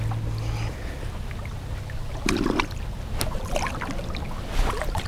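Water sloshing against a rocky bank, with scattered knocks and scrapes of boots on riprap stones as the angler climbs down to the water's edge.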